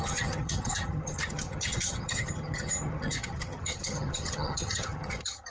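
Raw potato being peeled with a handheld vegetable peeler: a run of quick, irregular scraping strokes of the blade across the skin, which cuts off suddenly near the end.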